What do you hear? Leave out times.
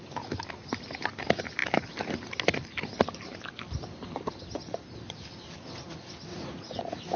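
A dog chewing food, a quick irregular run of crunches and clicks with short pauses between bouts.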